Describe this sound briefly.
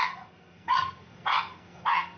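Black pug puppy barking.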